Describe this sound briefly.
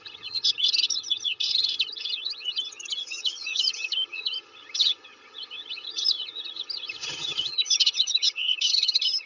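Several songbirds singing in rapid trills and warbling phrases, overlapping in bouts with short pauses, over faint steady high-pitched tones.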